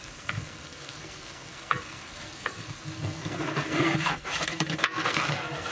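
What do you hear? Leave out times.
Water pouring from a metal vessel into a large aluminium cooking pot of hot fried masala paste, splashing as a ladle stirs it into a curry gravy.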